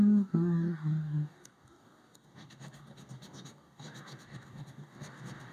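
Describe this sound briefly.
Scratch-off lottery ticket being scratched with a small scraper, in repeated bouts of rasping strokes with short pauses between.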